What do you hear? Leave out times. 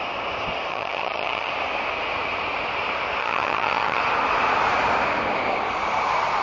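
N700A Shinkansen electric train passing at high speed.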